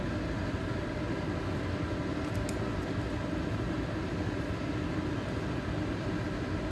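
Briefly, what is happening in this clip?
Beef broth boiling hard in a carbon-steel wok over a gas burner: a steady rushing noise with a steady hum underneath.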